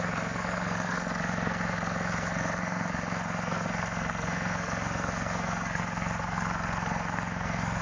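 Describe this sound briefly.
Yanmar two-wheel hand tractor's single-cylinder diesel engine running steadily under load while its rotary tiller churns through grass and mud.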